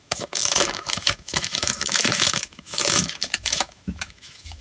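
Thin plastic wrapping rustling and crinkling as a new tablet is handled out of it, in three or four noisy bursts that stop about four seconds in.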